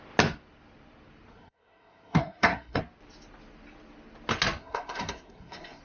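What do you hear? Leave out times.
Hard objects knocked and set down on a wooden table while cooking gear is laid out.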